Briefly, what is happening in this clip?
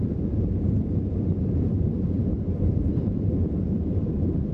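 Airbus A320 cabin noise on the take-off roll: the jet engines and the wheels on the runway making a steady, loud, deep rumble.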